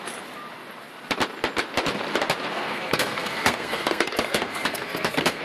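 Aerial fireworks bursting in a dense barrage: many sharp bangs over a continuous crackling hiss, sparse at first and coming thick and fast from about a second in.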